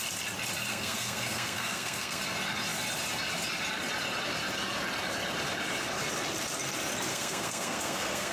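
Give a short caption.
Antique parade cars driving slowly through a wooden covered bridge: several old engines running with a steady low rumble, heard from inside the bridge.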